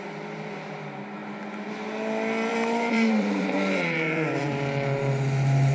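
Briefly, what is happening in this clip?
Four-cylinder club race cars running on the circuit.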